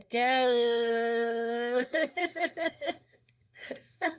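A woman's voice holding a long, drawn-out sung "ciao", then a quick run of laughter, about six short bursts.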